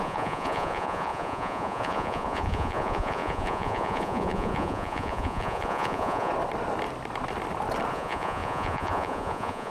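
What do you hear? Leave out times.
Mountain bike rolling over a loose, rocky gravel trail: tyres crunching on stones.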